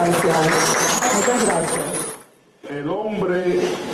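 Voices over a microphone: a woman's singing, with a thin rising whistle, stops abruptly about two and a half seconds in, and after a short silence a man's voice begins.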